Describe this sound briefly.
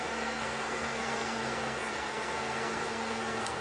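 Countertop electric blender running at a steady speed, blending fruit juice with a constant motor hum.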